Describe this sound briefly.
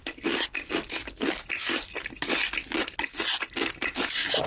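Close-miked eating sounds.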